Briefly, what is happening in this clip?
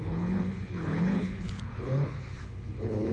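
A car engine revving up and dropping back again and again as it is driven hard through a tight cone course.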